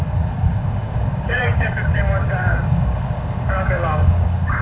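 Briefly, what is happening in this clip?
Outdoor ambience: a steady low rumble.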